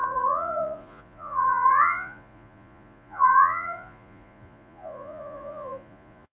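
American Shorthair cat meowing repeatedly: a run of drawn-out meows about a second each, the fourth quieter and lower, and another beginning near the end.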